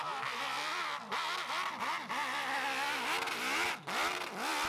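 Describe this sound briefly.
A modified hill-climb motocross bike's engine revs hard, its pitch rising and falling steadily as it climbs the steep slope with the rear wheel throwing dirt.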